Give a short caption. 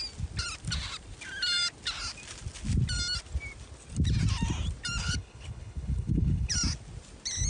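Trapped field rats squealing again and again, short high-pitched calls over the clink and rattle of wire-mesh cage traps being shaken and knocked together, with low thumps from the handling.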